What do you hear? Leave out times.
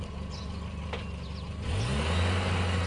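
UAZ-469 jeep engine running at idle.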